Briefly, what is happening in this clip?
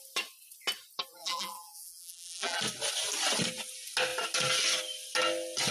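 Long metal spatula scraping and clinking against the inside of a large metal cooking pot as onions and tomatoes are stirred in hot oil, with a light frying sizzle. The strokes repeat unevenly and the pot rings faintly at each knock.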